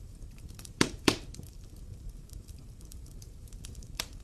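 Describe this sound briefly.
Wood logs burning in a fireplace: a steady low rumble of the fire with scattered sharp crackles and pops.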